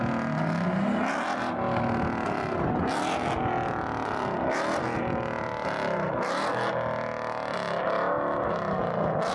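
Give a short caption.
Ford Mustang's engine revved hard over and over.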